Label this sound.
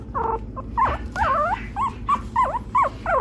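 puppy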